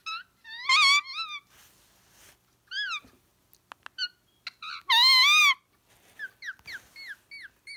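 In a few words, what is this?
parrot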